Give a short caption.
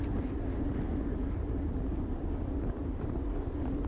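Wind rushing over the microphone of a camera on a racing road bicycle moving at race speed, a continuous loud rush with a steady low hum underneath.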